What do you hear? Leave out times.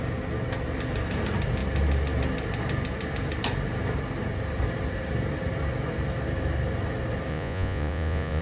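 Steady low mechanical hum of kitchen equipment.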